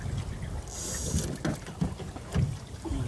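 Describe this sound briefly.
Water lapping against the hull of a small aluminium boat over a low rumble, with a few sharp knocks of gear being handled in the boat.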